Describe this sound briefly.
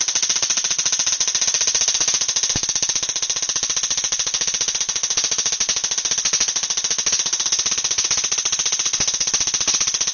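High-voltage spark gap of a 60 Hz resonant circuit driven by a large neon sign transformer, firing continuously as a loud, dense, steady crackle of sparks.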